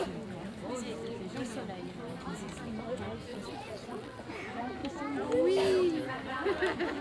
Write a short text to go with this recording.
On a small square during the weekly market of the village. The sound of church bells and the dense crowded market atmosphere. international village scapes - topographic field recordings and social ambiences